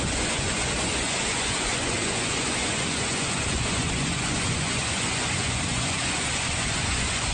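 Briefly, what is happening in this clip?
Heavy rain pouring steadily in a violent thunderstorm.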